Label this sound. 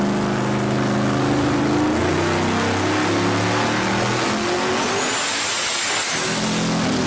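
car engine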